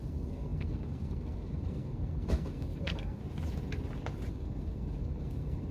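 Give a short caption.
Magazine pages being handled and turned: a few short, scattered paper rustles and soft clicks over a steady low room hum.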